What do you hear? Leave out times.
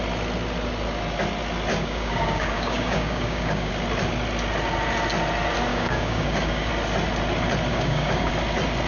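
JCB compact excavator's diesel engine running steadily under hydraulic load while its boom-mounted Orsi branch cutter, a bar of rotary saw blades, cuts through tree branches. Frequent sharp cracks and snaps of wood run over the engine sound.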